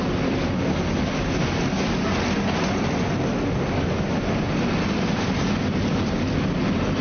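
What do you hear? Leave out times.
Intermodal freight train's loaded container wagons passing close by at speed, a steady, loud noise of steel wheels running on the rails.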